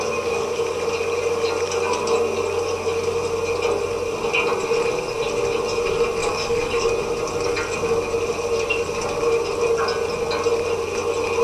Urban, Slovenia - rain on church lightning rod
rain falls and gutters resonate through a lighting rod attached to a small church on the hill in urban. recorded with contact microphones.
Maribor, Slovenia, 1 September 2012